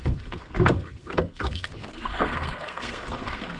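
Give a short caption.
Small wooden boat being rowed or poled.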